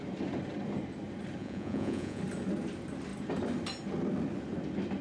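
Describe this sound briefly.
A San'in Line diesel local train running, heard from inside the carriage: a steady rumble of wheels on rail.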